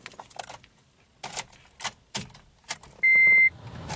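Car keys jangling and clicking as the key goes into the ignition of a 2008 Honda Civic Si. Then, with the ignition switched on and the engine not yet running, the car's warning chime starts: a steady high beep about half a second long, twice, about a second apart.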